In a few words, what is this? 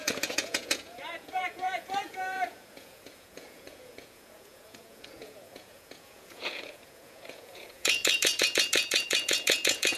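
paintball marker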